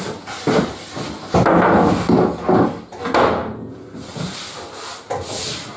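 A large sheet of three-quarter plywood being handled and laid down on a table saw: irregular knocks and wood scraping on the table, loudest about one and a half seconds in, with a sharp click about three seconds in.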